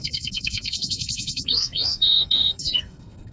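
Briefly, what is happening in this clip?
Domestic canary singing.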